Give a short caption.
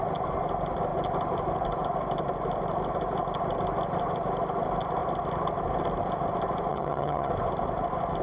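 Miniature live-steam locomotive (a Polly V) running along the track: a steady, fast chuffing of exhaust beats mixed with the running noise of the engine.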